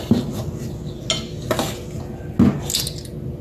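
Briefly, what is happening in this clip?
A metal butter knife scraping and tapping against a measuring spoon while scooping sticky marshmallow cream: a few short clicks and scrapes.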